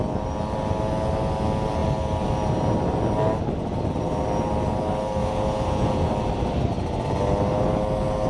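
Small motorcycle engine running hard under way, its pitch climbing slowly and dropping sharply about three and a half seconds in and again about six and a half seconds in, over heavy wind noise on the microphone.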